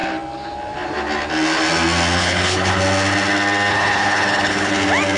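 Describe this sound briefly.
Motor-driven spinning wheel of a tennis-ball launching machine winding up.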